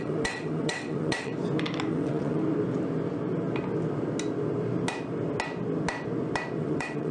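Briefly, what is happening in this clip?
Hand hammer drawing out a red-hot steel knife blade on a Vevor 132-pound anvil.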